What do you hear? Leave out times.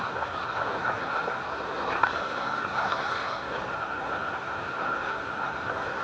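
Water splashing and lapping against the catamaran's pontoon hulls as a steady hiss, with a few sharp clicks scattered through it.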